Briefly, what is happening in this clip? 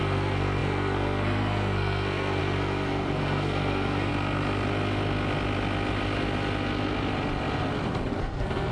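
Snowmobile engine under way.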